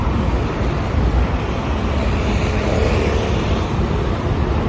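Steady low rumble of wind buffeting the microphone over faint outdoor street ambience.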